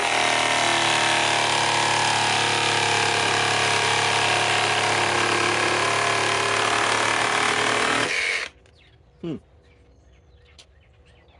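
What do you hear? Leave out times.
Metabo HPT CR18DA 18-volt cordless reciprocating/jig saw running. A few clicks come first.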